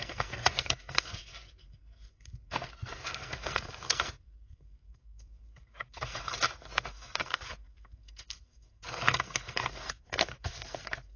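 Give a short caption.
Paper sticker packets and printed paper sheets rustling and sliding as they are handled and packed.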